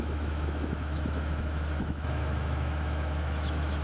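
Wind buffeting the microphone ahead of a monsoon storm: a loud, steady low rumble with a rushing noise above it.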